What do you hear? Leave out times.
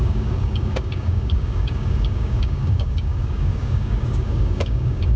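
Car driving, with steady low road and engine rumble heard inside the cabin, and a light, regular ticking through the first two-thirds.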